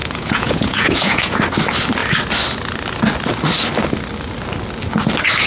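Irregular scratching and rustling as a miniature pinscher paws and snaps at a cicada on carpet, with many scattered clicks and short rustling bursts.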